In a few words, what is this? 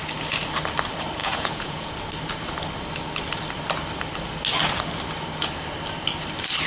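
foil wrapper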